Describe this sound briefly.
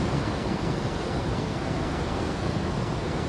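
Steady rushing of a waterfall, water pouring and splashing without a break.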